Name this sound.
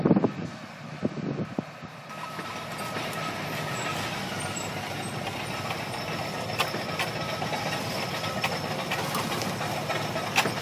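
bulldozer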